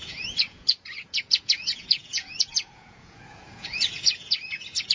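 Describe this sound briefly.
Small warbler singing a rapid, dry chatter of quick high notes in long runs, broken by short pauses.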